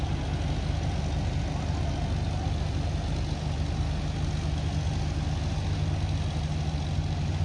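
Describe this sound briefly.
The engine driving the sand dredger and water pump runs at a steady speed, a constant low hum. Over it lies the hiss of a high-pressure water jet blasting sand into slurry.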